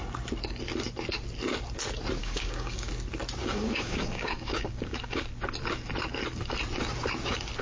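Thick-battered BHC Potato King fried chicken crunching as it is bitten into and chewed, with many short, sharp crackles of the crust.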